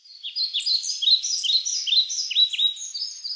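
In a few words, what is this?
bird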